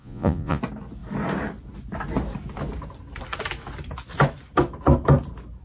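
Tarot cards being handled on a table: scattered clicks and rustles as cards are slid and gathered, then a few sharp knocks near the end as the deck is picked up and knocked against the table.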